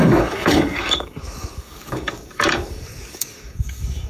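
Clunks and rattles of a Coleman double stove's metal case and its buckled strap being handled and taken out, with a couple of sharp knocks, the loudest about two and a half seconds in, and a light click after it.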